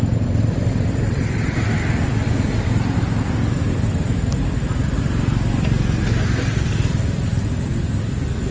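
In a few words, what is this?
vehicle engine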